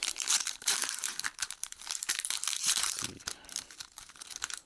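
Foil wrapper of a Magic: The Gathering Dominaria booster pack crinkling as it is torn open and the cards are slid out, a dense crackle for about three and a half seconds that then thins to a few crinkles.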